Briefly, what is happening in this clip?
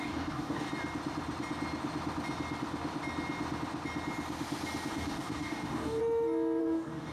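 Budd RDC self-propelled diesel railcar approaching.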